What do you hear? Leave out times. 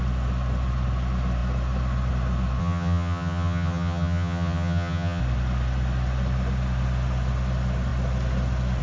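Tractor engine running steadily at an even speed, a deep constant hum that grows slightly louder over the stretch.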